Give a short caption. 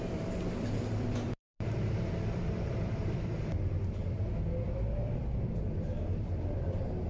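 City bus running through traffic, heard from inside the passenger cabin: a steady low engine and road rumble, with a rising whine over the last part as the bus gathers speed.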